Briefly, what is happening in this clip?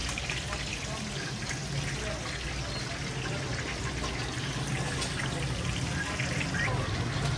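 Chapli kababs frying in a wide pan of hot fat: a steady, dense sizzle.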